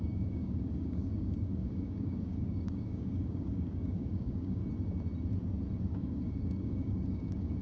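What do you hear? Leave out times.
Steady loud rumble of a Boeing 767-400's jet engines and rushing air, heard inside the cabin, with a thin high whine throughout.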